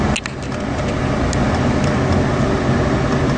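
A single sharp click about half a second in, as a multimeter's metal probe tip meets a solder trace in a 3D-printed PLA block. After it comes a steady low background hum with a couple of faint ticks.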